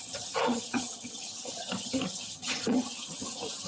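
Small eating sounds at a table: a few short soft knocks and mouth noises from children eating with chopsticks, over a steady background hiss.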